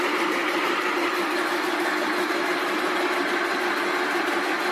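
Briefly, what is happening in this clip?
Several rope braiding machines running together: a loud, steady mechanical din with a constant hum underneath.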